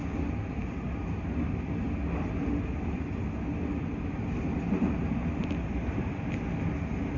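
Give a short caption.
Running noise of a JR West 221 series electric train heard from inside the car: a steady rumble of wheels on rail, with a few sharp clicks scattered through it.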